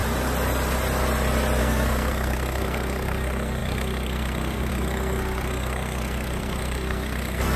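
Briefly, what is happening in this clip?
Small rice combine harvester running while harvesting: its single-cylinder air-cooled diesel engine (Changchai 192F) gives a steady hum, under a dense mechanical rush from the machine.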